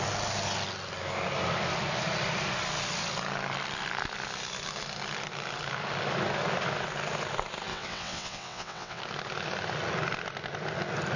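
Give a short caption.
Antique racing motorcycle engines running hard, the sound swelling and fading several times as bikes pass.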